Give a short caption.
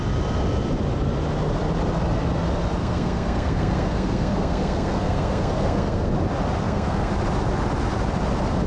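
Heavy wind buffeting the microphone of a motorcycle at road speed, with the engine running steadily underneath.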